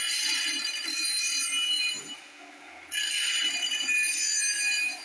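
Automatic band-saw blade sharpener grinding the saw teeth: the abrasive wheel screeches against the steel blade with a ringing metallic tone. There are two grinding passes of about two seconds each with quieter gaps between them, and a third pass starts at the very end.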